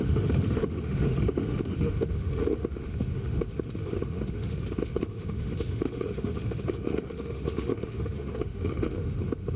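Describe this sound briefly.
Heavy rain falling on a tent's rain fly: a dense, steady patter of drops over a low rumble, with a few louder swells.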